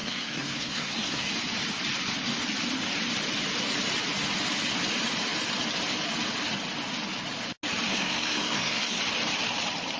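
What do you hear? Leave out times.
Model steam locomotive and coal wagons running on the layout's track.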